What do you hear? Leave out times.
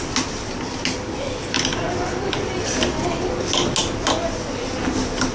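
Small flat metal spanner clicking and clinking on the pedal spindle as the pedal is tightened into the exercise bike's crank arm. The clicks are light and irregular.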